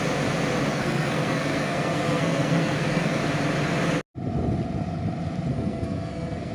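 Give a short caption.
Steady background drone of factory machinery with wind rumbling on the microphone.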